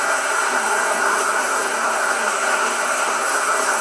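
Homemade CNC router milling POM plastic, with a vacuum hose held over the cut to suck up the chips: a steady rushing noise that drops off just before the end.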